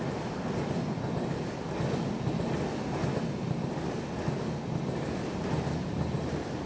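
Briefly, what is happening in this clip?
WDP3A diesel-electric locomotive passing at speed, its engine running low and loud.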